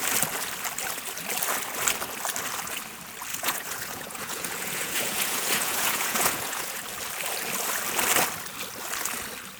Hayravank, Arménie - Sevan lake
Sound of the Sevan lake, a beautiful blue and cold water lake, near the Hayravank monastery.
Hayravank, Armenia, September 2018